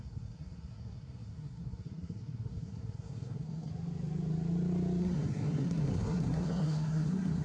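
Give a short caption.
A motor vehicle's engine passing.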